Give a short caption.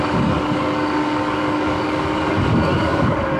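Sur-Ron X electric dirt bike's motor whining as it rides.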